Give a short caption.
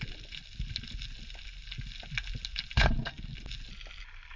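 Water noise picked up by a camera on a freediving spearfishing dive: a steady crackly wash.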